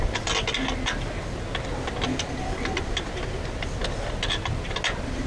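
Irregular metallic clicks and clinks of hand tools on the alternator mounting bolts of a 2004 Pontiac Grand Prix, in short scattered clusters with the sharpest click about five seconds in.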